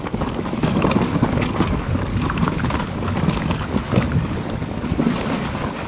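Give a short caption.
Mountain bike riding down a rough trail: tyres rolling over dirt, roots and rocks, with the bike rattling and knocking over the bumps in a dense, irregular clatter.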